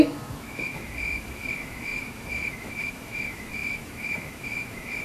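Cricket chirping steadily, one high chirp about twice a second, starting about a second in.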